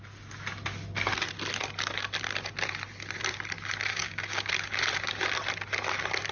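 Plastic blind-bag pouch of toy bricks being crinkled and torn open by hand: a dense, irregular crackle, with a sharp click at the very start.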